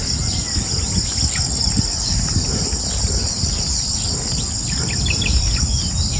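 Steady high-pitched chorus of insects trilling in the grass, with a few faint bird chirps.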